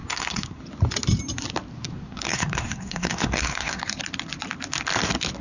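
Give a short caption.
Wrapper of an Upper Deck Portfolio hockey card pack crinkling and crackling in irregular bursts as the pack is opened and the cards are pulled out.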